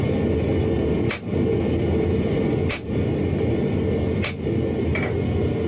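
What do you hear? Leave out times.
Hand-hammer blows on hot wrought iron at an anvil: sharp strikes at irregular spacing, some in quick runs, over the steady noise of the forge running.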